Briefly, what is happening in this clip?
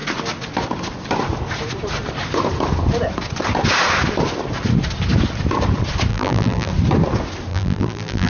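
Outdoor tennis court sound.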